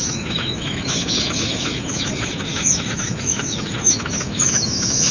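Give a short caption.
Short high chirps and squeaks from bittern chicks begging at the nest, thicker in a few short spells, over a steady high-pitched whine.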